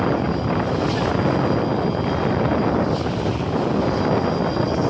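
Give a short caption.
A boat's engine running steadily while under way, mixed with water rushing and splashing along the hull.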